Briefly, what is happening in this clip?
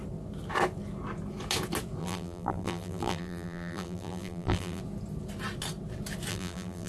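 Chef's knife cutting and scraping on a plastic cutting board while deboning raw chicken thighs: scattered sharp taps and clicks.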